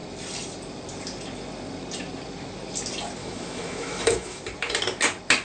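Orange juice being poured into the metal mixing bowl of a Thermomix TM31, a steady liquid pour lasting a few seconds. After that come several sharp knocks and clinks as the container is set down and things are handled.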